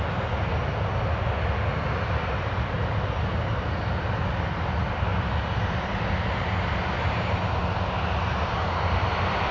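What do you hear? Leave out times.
Ryanair Boeing 737's twin jet engines running at taxi power: a steady jet roar with slow swells as the airliner taxis past.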